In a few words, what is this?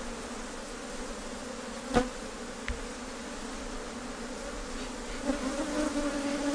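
honeybee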